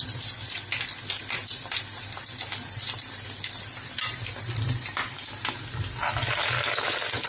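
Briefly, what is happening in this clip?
Hot oil crackling and sizzling in a frying pan as egg-coated potato chops (aloo chops) shallow-fry.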